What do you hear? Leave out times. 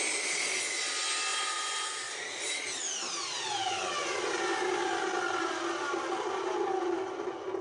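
Craftsman miter saw starting up with a rising whine and cutting a wooden board at a 30-degree miter.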